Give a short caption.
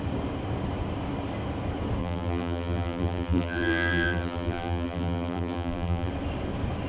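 Interior running sound of a KiHa 110-series diesel railcar at speed: a steady rumble of wheels on rail and the underfloor diesel engine, with a few scattered knocks.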